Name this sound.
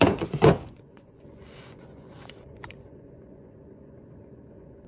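bottles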